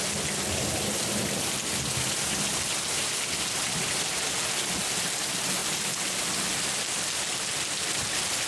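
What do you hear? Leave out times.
Heavy thunderstorm rain pouring down as a loud, steady, even hiss.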